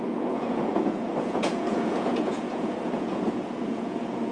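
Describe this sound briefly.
Running noise heard from inside a Fukuoka City Subway 1000-series car under way, a steady rumble of wheels on rail with two sharp clicks from the track.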